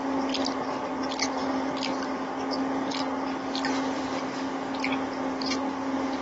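A person chewing French fries, with soft wet mouth clicks about once or twice a second, over a steady low hum.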